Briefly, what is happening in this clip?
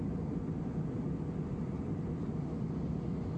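Steady cabin noise of an airliner in flight, heard inside the passenger cabin: an even, low rush of jet engines and airflow that does not change.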